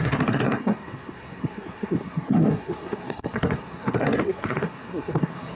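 Wooden mallet striking a wood chisel's handle, cutting into the chair's wooden frame: two quick runs of sharp knocks, each about a second long, with single knocks between.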